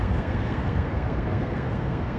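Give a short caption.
Steady city background noise: a low rumble of traffic, with no distinct events standing out.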